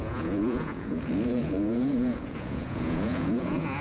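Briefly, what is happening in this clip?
Engine of an off-road race vehicle heard from on board at racing speed. Its revs rise and fall rapidly and continually.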